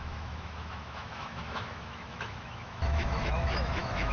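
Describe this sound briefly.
Outdoor background noise with irregular gusts of wind rumbling on the microphone.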